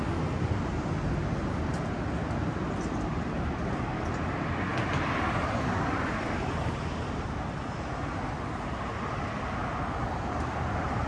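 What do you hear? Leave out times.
Street traffic on a wide multi-lane road: cars and a pickup truck pass over a steady low rumble.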